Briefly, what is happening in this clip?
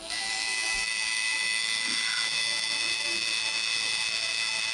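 Coil tattoo machine buzzing steadily as it works ink into the skin of a hand.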